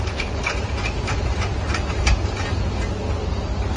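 Light, irregular clicks and taps, a few a second, from metal parts being handled as the cap and spring are pressed back into a propane patio heater's valve housing, over a low steady rumble.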